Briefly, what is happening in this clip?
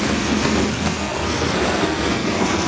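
Covered hopper cars of a freight train rolling past at close range: a steady rumble and rattle of steel wheels on the rails.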